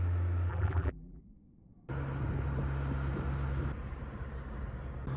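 Steady low drone of a pickup truck's engine and road noise heard from inside the cab while driving. It drops away abruptly about a second in and returns a second later.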